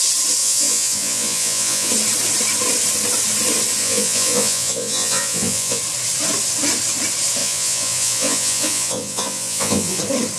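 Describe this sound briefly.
Sliced onions and whole spices sizzling in hot oil in an aluminium pot, with a metal spoon scraping and stirring them round the pan in irregular strokes, a few louder scrapes along the way. The onions are at the light, still-pink stage of frying.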